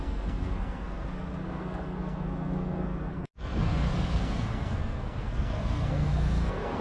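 City street traffic noise: a steady rumble of road vehicles, with a split-second dropout about halfway through.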